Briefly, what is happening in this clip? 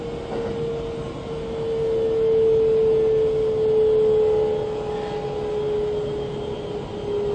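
Keikyu N1000-series electric train heard from inside the passenger car: a steady whine from its Siemens GTO traction equipment, sliding slowly down in pitch, over the running noise of wheels on rail. The whine swells louder several times.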